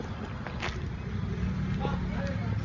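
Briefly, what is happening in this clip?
Street ambience: a steady low rumble of vehicle engines.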